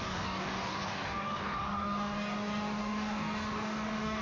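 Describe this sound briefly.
Yamaha KT100 two-stroke go-kart engine running hard with a steady high buzz.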